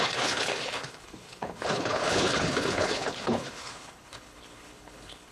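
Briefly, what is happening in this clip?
Scattered knocks and footsteps on a wooden floor.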